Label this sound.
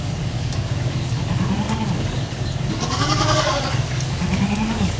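animal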